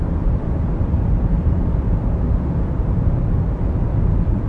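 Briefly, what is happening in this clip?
Steady low rumble of a car on the move: road, tyre and engine noise picked up by a dashcam.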